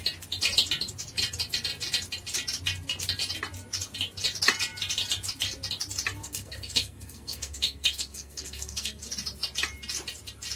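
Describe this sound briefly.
Irregular small clicks and taps of hands working in a bowl and plate, dipping and coating peeled boiled quail eggs in spice batter, over a steady low background.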